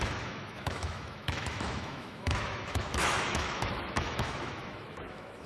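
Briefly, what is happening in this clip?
Several basketballs bouncing on a hardwood court in an irregular, overlapping rhythm, each bounce echoing through a large sports hall.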